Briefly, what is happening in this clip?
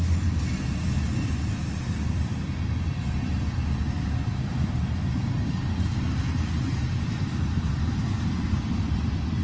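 Empty ethanol tank cars of a freight train rolling past close by: a steady low rumble of steel wheels on rail.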